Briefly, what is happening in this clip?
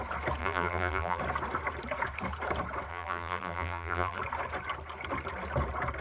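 Water rushing and splashing along the hull of a small Aqu@Muse sailboat under sail.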